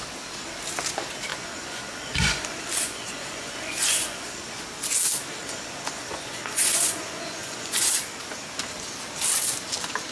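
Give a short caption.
Short, irregular rustling swishes of a jungle vine being drawn up and wrapped around a wooden pull-up crossbar.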